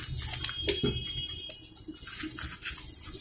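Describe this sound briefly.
Sheet paper rustling and crinkling in short, irregular bursts as a folded paper strip is handled and moved about.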